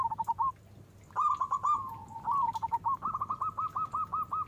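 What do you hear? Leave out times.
Zebra dove (perkutut) cooing.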